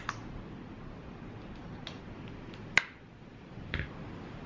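Mayonnaise squeeze bottle spluttering in a few short pops as it is squeezed, with one sharper click a little past the middle, over a steady background hiss.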